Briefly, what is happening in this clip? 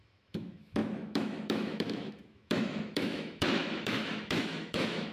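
A hammer nailing timber formwork boards together.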